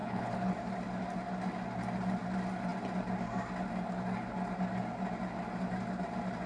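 Steady low mechanical hum with a few constant tones, unchanging throughout; no hammer strikes stand out.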